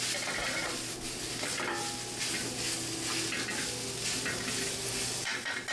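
Spinach sizzling as it wilts in clarified butter in a hot sauté pan, turned over with metal tongs. A few sharp clicks come near the end.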